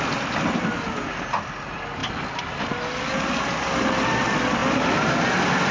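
New Holland tractor engine running hard under heavy load as it drags a loaded trailer through deep mud, its pitch wavering up and down. A few sharp clicks come about one and a half seconds in.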